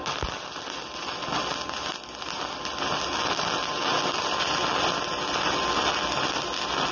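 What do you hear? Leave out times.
Stick (shielded metal arc) welding: after a couple of sharp clicks as the arc is struck.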